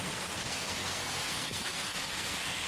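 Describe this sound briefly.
Steady hiss of heavy rain falling on wet pavement and road, with traffic passing over the wet street.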